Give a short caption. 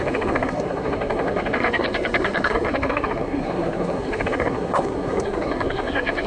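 Frogs croaking in a chorus.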